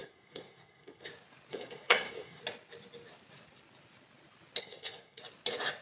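Fork tapping and scraping against a non-stick frying pan as an omelette is worked: faint, irregular light clicks, the sharpest a little over one and a half seconds in and a quick run of them near the end.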